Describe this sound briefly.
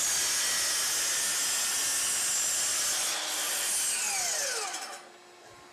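DeWalt DCS781 60V 12-inch sliding miter saw making two cuts.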